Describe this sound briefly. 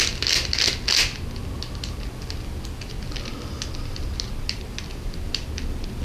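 Plastic 3x3 Rubik's Cube faces being turned by the fingers.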